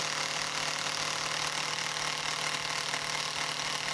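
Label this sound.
impact driver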